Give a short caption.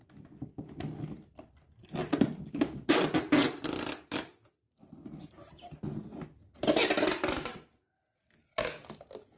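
Clear packing tape pulled off the roll again and again and pressed down over a paper label on a plastic crate, with rubbing and handling noise from the crate between pulls.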